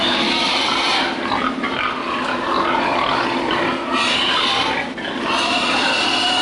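Many sows in gestation crates in a hog confinement barn vocalizing together, a busy mix of grunts and short higher cries, over a steady low hum.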